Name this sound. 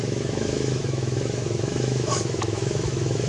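engine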